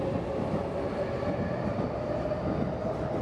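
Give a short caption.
Electric commuter train pulling away past the tracks, its VVVF inverter traction drive giving a whine that rises steadily in pitch, with a few stepped tones early on. Under it is the clatter of wheels over rail joints.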